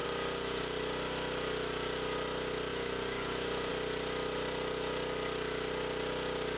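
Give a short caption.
Small portable generator's engine running steadily under a 1000-watt load.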